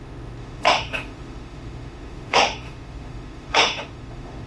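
Kitchen knife cutting through radishes onto a cutting board: three crisp chops, each followed by a lighter tap.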